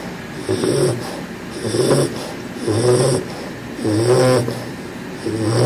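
English Bulldog puppy snoring in deep sleep: about five loud snores, one roughly every second, each with a low buzzing pitch. The snoring is typical of the breed's short airway and chest build.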